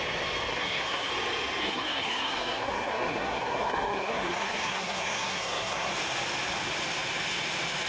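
Airbus A380's four Rolls-Royce Trent 900 turbofans at takeoff power as the airliner climbs past: a loud, steady jet roar with thin whining tones that slide slightly lower as it goes by.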